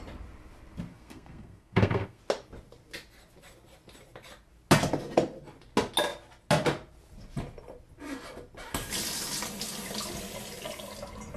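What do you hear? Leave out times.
Scattered knocks and clatters of a metal pot being handled over a small wood fire.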